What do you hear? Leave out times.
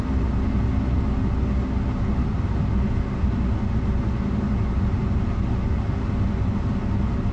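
Steady low hum with a few steady tones from a Tesla's cabin climate system running in Dog Mode.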